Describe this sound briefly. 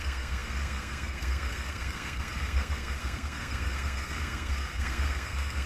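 Wind buffeting a hood-mounted action camera at highway speed, a steady low rumble, with road and tyre noise underneath.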